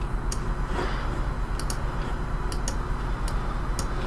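Scattered clicks of a computer mouse, about eight in all, some in quick pairs, over a low steady room hum.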